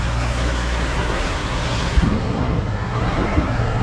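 Wind, rain and the sea rushing past a sailboat's hull in a thunderstorm, a dense steady rush over a constant low hum, with one knock about two seconds in.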